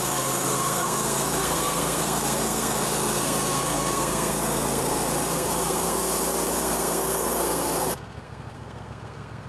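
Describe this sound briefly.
Wood-Mizer LT15 WIDE portable bandsaw mill sawing cookie slabs from a small red cedar log.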